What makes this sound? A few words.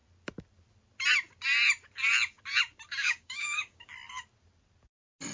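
monkey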